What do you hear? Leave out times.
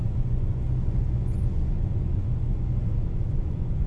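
Steady low rumble of a car driving on the road, heard from inside the cabin.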